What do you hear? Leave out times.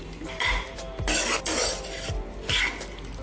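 Steel spoon stirring elbow macaroni into thick tomato sauce in a nonstick frying pan: irregular scrapes and clinks of the spoon against the pan.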